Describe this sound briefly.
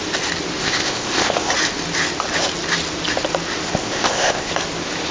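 Screwdriver turning a screw in a small metal part of a Stanley No. 113 compass plane.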